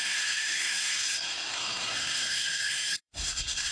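Cordless angle grinder running with a steady high whine, grinding down a metal key held in locking pliers to make it fit a 1/8-inch keyway. The sound breaks off abruptly about three seconds in.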